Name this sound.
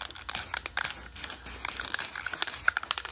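spray can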